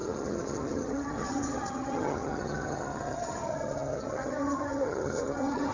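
Several people's voices talking indistinctly over a steady low background rumble.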